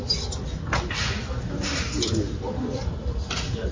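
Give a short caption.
Metal clothes hangers clinking and scraping along a clothing rail as garments are pushed aside one after another, in an irregular run of sharp clicks.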